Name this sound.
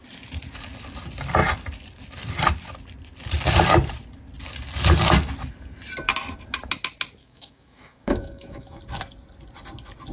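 food preparation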